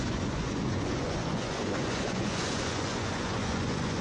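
Small waves washing and splashing against the boulders of a rock jetty, with wind buffeting the microphone.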